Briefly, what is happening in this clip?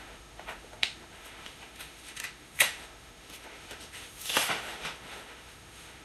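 Handling of a small white vegan-leather Telfar shopping bag.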